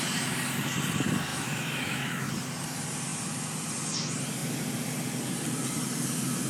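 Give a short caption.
Steady rumble of vehicle engines running.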